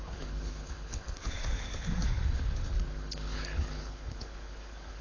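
Typing on a computer keyboard: scattered keystrokes entering a login email and password, over a steady low hum.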